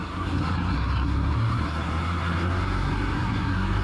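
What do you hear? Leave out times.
Kubota M6040SU tractor's four-cylinder diesel engine running steadily under load while dragging a disc plough through wet mud.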